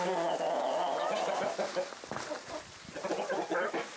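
A small flock of chickens clucking, with short calls overlapping one another. It goes quieter for a moment a little past the middle.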